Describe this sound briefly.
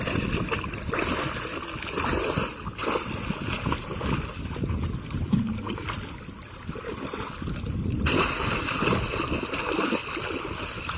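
Shallow water splashing and sloshing irregularly as people wade and work bamboo fish traps, with water trickling off a lifted trap.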